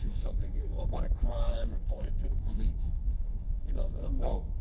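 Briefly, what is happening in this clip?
Steady low rumble of a car's engine and tyres heard from inside the cabin while driving, with a man's voice talking on and off over it.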